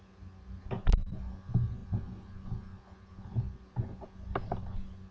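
A string of dull low thumps and knocks, the loudest a sharp knock about half a second in, over a steady low hum.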